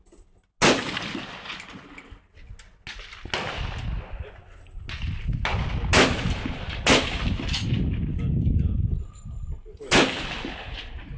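SKS rifle firing 7.62×39mm rounds: four loud, sharp shots, the first about half a second in, two less than a second apart in the middle, and one more near the end, each with a short echo trailing off.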